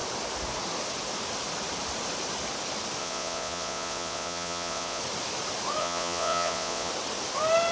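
Steady rush of a river running fast over rocks in a stretch of white water. Near the end, a few short pitched calls, then a longer held one.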